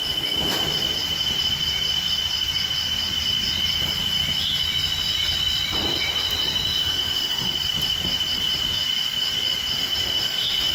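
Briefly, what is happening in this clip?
Steady chorus of night insects.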